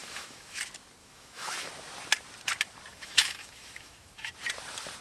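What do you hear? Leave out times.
A folding bow saw being unfolded and opened out: scattered sharp metal clicks and rattles, with short rustles between them.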